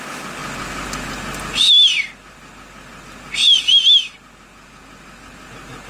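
Two short, loud, high-pitched whistles about two seconds apart, each wavering in pitch, the first falling away at its end. A vehicle engine idles steadily underneath.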